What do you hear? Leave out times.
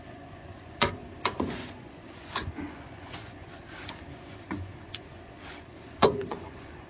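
Scattered metal clinks and knocks as a Milwaukee tool is worked up into the cramped space under the front suspension, bumping against the chassis while trying to reach a nut. Over a steady low hum.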